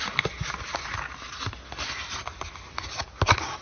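Cardboard box and plastic packaging being handled by hand: light rustling and scraping with small clicks, and a couple of louder knocks about three and a half seconds in.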